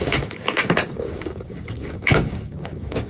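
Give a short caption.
Plastic doll packaging crinkling and rustling as a doll is worked free of it by hand, with scattered short sharp crackles and clicks.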